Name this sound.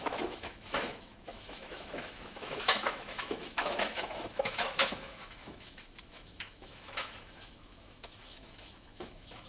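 tool handling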